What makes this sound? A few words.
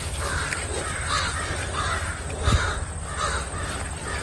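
crow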